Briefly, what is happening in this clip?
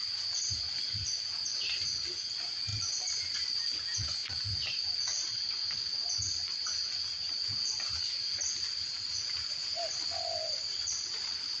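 Forest ambience.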